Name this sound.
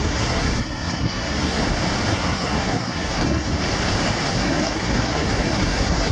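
wind and water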